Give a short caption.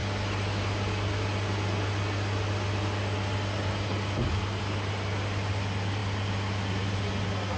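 Steady hum of production-floor machinery and ventilation: a constant low drone under an even rushing noise.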